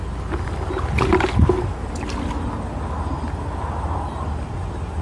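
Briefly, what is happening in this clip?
Hands sloshing and splashing in shallow muddy water.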